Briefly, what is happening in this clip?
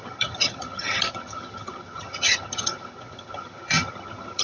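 Metal forks clicking and scraping against a ceramic bowl of noodles in scattered, irregular clicks.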